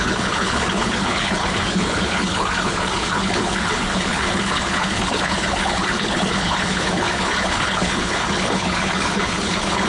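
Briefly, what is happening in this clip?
Steady rush of running water into a fish pond, with a low steady hum underneath.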